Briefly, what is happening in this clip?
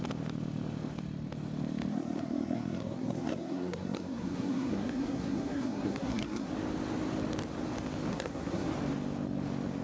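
Royal Enfield Thunderbird's single-cylinder engine running while riding, its pitch rising and falling with the throttle.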